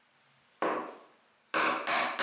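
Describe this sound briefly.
Wooden mallet striking a small Japanese chisel, chopping waste out of a tenon. The strikes come in short bursts of two to four quick blows, with pauses between.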